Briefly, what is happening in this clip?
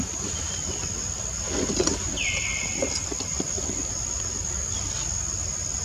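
A steady high-pitched insect drone.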